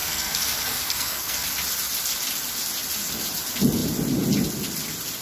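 Heavy rain pouring steadily, with a short, loud rumble of thunder about three and a half seconds in.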